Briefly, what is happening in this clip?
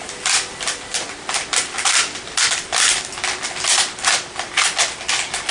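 A 3x3 Rubik's Cube being turned fast in a speedsolve: rapid plastic clicking of the layers snapping round, in quick bursts with short pauses.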